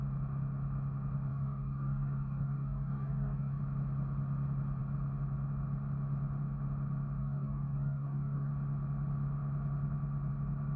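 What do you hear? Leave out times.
A vehicle engine running steadily: a constant low drone with a fainter steady higher whine, unchanging in pitch and level.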